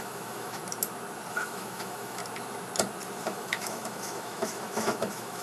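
Irregular small clicks and taps of a screwdriver and fingers working on the open metal chassis of an audio interface while a replacement headphone-socket board is screwed in, over a steady faint hiss. The clicks come sparsely at first, then bunch together in the second half, with the sharpest one near the end.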